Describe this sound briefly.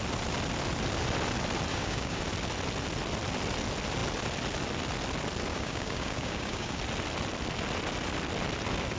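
Loud, steady rush of wind and road noise from a moving car, with wind buffeting the phone's microphone.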